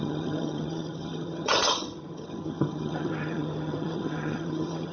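Mostly quiet kitchen with a steady low hum. About two seconds in comes a brief rustling hiss as granulated sugar is poured from a measuring cup into a stainless steel pot, followed by a faint click.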